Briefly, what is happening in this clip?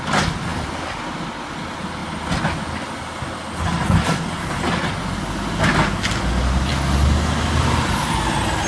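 Diesel engine of a Peterbilt 320 garbage truck with a Heil Durapack 7000 automated side-loader, running as the truck pulls up and stops, with scattered sharp hisses and clunks typical of air brakes.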